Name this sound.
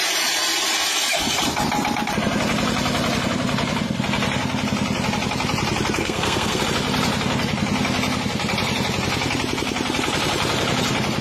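diesel engine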